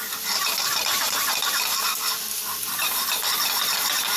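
Metal tongs stirring and scraping sautéing vegetables in a hot stainless steel skillet, with quick irregular clicks of metal against the pan over the sizzle of the frying food.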